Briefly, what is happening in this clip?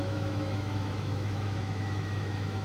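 Siemens Siwamat IQ front-loading washing machine running: a steady low hum, with faint whines slowly falling in pitch as the drum winds down.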